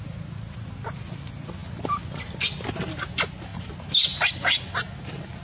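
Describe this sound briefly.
Steady high-pitched drone of insects over a low background hum.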